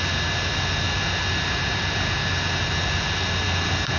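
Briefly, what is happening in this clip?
Steady low electrical hum and hiss with faint high steady tones.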